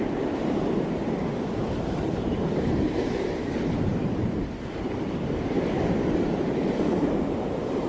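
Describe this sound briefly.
Wind buffeting the microphone over surf washing and breaking against a rock ledge: a steady, rushing noise that swells and eases.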